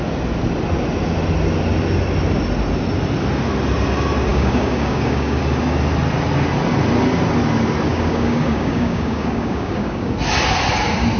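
Elevated subway train running on the steel el structure overhead: a steady low rumble with a faint high metallic squeal. A brief loud hiss comes about ten and a half seconds in.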